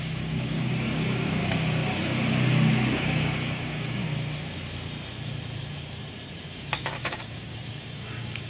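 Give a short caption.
Crickets trilling steadily on one high pitch.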